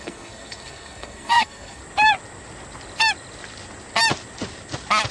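White domestic goose honking: five loud, short honks, starting about one and a half seconds in and coming roughly a second apart.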